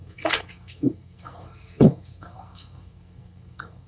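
A person gulping a drink from an aluminium can, with a few short wet swallows about half a second apart. A single sharp knock about two seconds in is the loudest sound.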